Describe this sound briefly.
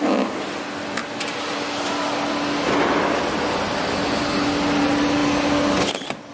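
Door packaging machine running.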